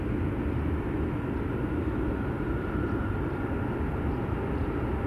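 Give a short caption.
Boeing 767-300ER on final approach, its twin jet engines a steady, even rumble.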